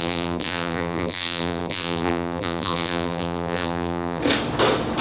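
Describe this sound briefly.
Close-miked chewing of crispy deep-fried pork leg (crispy pata).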